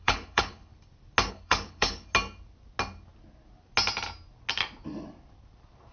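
Blacksmith's hand hammer striking red-hot steel tong stock on an anvil, about ten blows in quick uneven runs. He is smoothing out the tapered rein of the tongs.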